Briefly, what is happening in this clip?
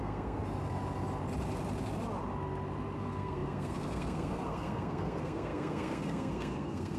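Hitachi EX15-1 mini excavator's diesel engine running steadily under load, with a hydraulic whine that rises and falls as the boom and bucket dig.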